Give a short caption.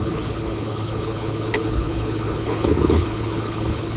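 Small boat's engine idling, a steady low hum.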